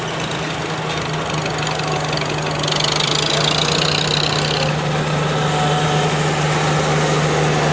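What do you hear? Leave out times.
Engines of antique farm tractors, among them John Deere two-cylinder models, running as the tractors drive past one after another.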